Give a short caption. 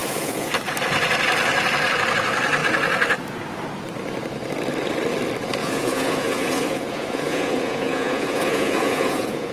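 The hydraulic pump and motor of a 3D-printed 1/16-scale RC excavator running with a mechanical buzz that changes as the boom and bucket work.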